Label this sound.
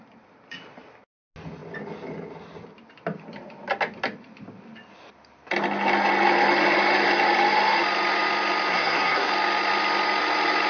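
milling machine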